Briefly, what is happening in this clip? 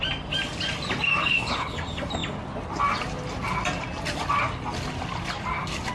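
Chickens clucking and peeping.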